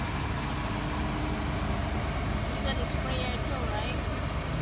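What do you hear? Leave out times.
Side-by-side UTV engines running as the vehicles drive slowly past.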